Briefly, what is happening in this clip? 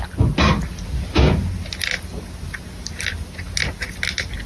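Domestic cat crunching dry kibble: an irregular run of small crisp crunches.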